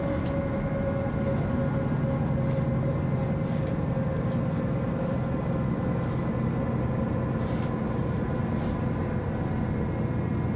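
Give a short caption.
Diesel engine and drivetrain of a MAN NG 262 articulated bus running under way.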